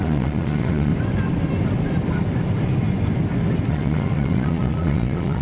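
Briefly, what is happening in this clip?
Cabin noise of a United Boeing 777-200 on final approach and landing: a steady, loud low rumble of engines and airflow.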